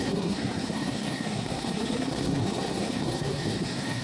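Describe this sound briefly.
Mi-17-type military helicopter running on the ground with its rotors turning: a steady, loud turbine whine over a rapid rotor beat.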